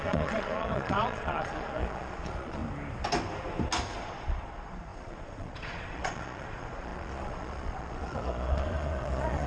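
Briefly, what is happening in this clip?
Ice hockey play heard from the bench: players' shouts mixed with sharp clacks of sticks and puck striking the boards.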